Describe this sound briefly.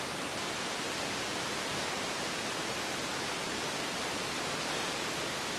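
Steady, even hiss of noise that does not change, with no other sound in it, typical of the blank soundtrack of a transferred old film.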